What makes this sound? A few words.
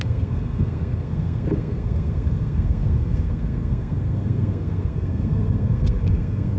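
car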